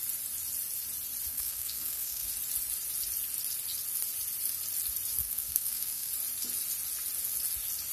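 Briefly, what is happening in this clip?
Cube steaks sizzling steadily as they sear in butter and vegetable oil in a stainless steel skillet.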